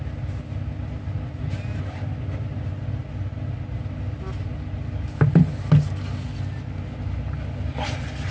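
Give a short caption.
Steady low background hum.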